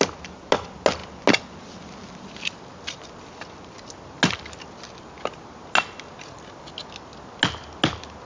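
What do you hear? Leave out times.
Hatchet chopping into a dead log.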